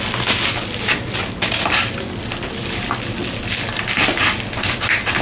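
Yellow padded paper mailer envelope crinkling and crackling in irregular bursts as it is handled and opened, with one sharper crackle about four and a half seconds in.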